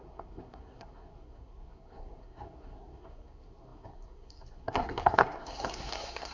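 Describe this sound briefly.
Scattered metal clicks and taps from a screwdriver working a radiator hose clamp.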